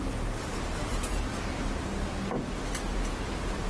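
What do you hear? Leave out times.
Bisque-fired ceramic cups and bowls being lifted out of an electric kiln and set down on a wooden board: soft scraping and rubbing of unglazed clay on wood, with a few sharp clinks as pieces are put down.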